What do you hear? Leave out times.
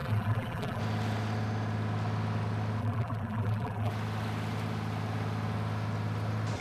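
Passenger ferry under way: wind and water rushing past, with wind buffeting the microphone.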